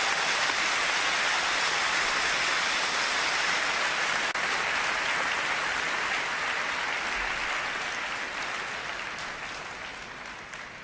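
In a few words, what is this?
applause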